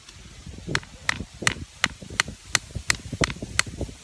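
A hammer striking the top of a sharpened wooden dowel stake, driving it into the ground: a steady run of about nine sharp knocks, roughly three a second, starting about a second in.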